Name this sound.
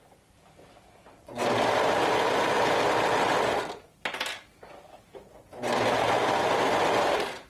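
serger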